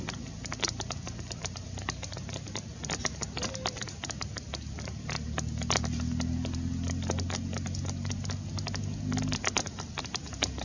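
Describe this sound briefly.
Irregular patter of light clicks and taps.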